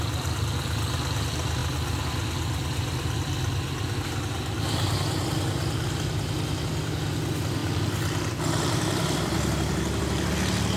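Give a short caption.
Passenger train pulling out of the station behind a GE GEK-class diesel-electric locomotive.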